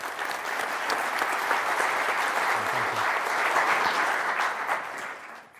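A large seated audience applauding: dense, steady clapping that fades out about five and a half seconds in.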